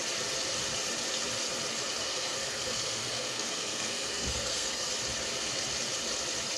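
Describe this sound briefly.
Steady hiss with no rhythm or pitch, strongest in the high range.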